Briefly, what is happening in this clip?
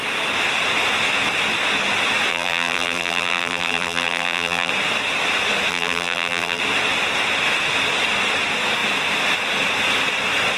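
Loud, steady rush of fast-flowing water in a cave streamway.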